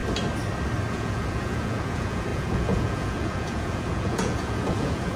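A utensil folding batter in a stainless steel mixing bowl, with a few light knocks against the bowl, the sharpest about four and a half seconds in, over a steady kitchen hum.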